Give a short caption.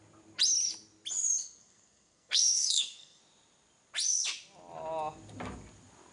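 Giant otter pup squealing.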